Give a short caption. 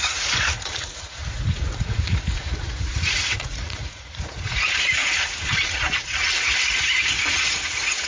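Bicycle tyres running through wet slush and mud, with a low rumble and two stretches of hissing spray.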